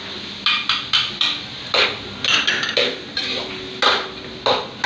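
Spatula scraping and knocking against a wok while vegetables are stir-fried, about a dozen irregular clatters, roughly two a second.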